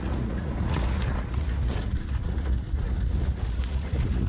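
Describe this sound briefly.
Wind buffeting the microphone and tyre rumble from a bicycle riding a trail, a steady low rush with scattered sharp clicks and ticks.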